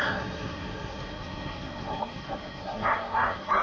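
Short, loud voiced calls: a pair right at the start, then three in quick succession near the end, with a few faint chirps between.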